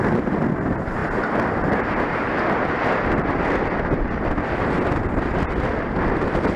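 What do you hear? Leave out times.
Wind buffeting the microphone of a handlebar-mounted camera on a racing bicycle at speed: a loud, steady, low rush with no breaks.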